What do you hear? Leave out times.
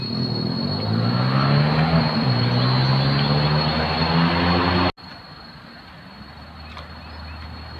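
Insects droning steadily on one high note.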